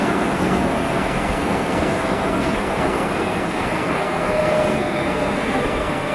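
Osaka Metro 30000 series subway train running between stations, heard inside the car: a steady rumble of wheels on rail, with faint whining tones over it, one a little stronger about four to five seconds in.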